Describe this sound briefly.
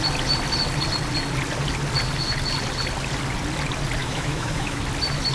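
Soft trickling and lapping water, steady and quiet, with small irregular drips. A faint high whistle comes and goes.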